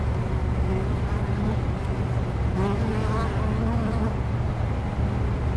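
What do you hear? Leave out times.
Carniolan honey bees buzzing as they fly in and out of a hive entrance, several faint passing buzzes whose pitch wavers as the bees come and go.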